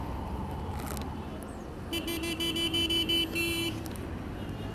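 Steady low rumble of a Hero Hunk single-cylinder motorcycle riding through city traffic. A short horn toot sounds at the start. In the middle a vehicle horn beeps in quick pulses for about two seconds.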